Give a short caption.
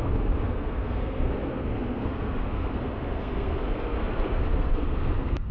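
Airliner engine noise, a steady rumble with a strong low end.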